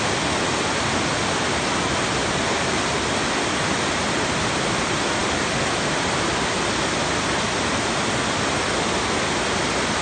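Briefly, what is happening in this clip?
Whitewater of a mountain river rushing over boulders: loud and steady, without a break.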